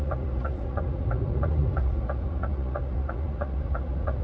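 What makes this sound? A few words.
turn signal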